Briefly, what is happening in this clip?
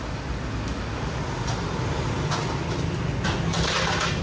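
Steady low rumble of passing road traffic.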